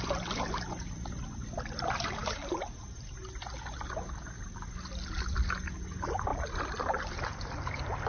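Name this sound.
canoe paddle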